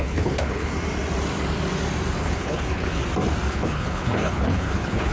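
Pickup's 3.2-litre diesel engine idling steadily and smoothly, with a single knock about three seconds in as the bonnet is raised.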